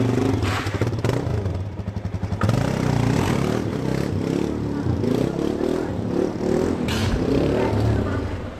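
Dual-sport dirt bike engine running and revving as the bike pulls away and rides off, growing fainter near the end, with a couple of sharp pops that the riders call backfiring.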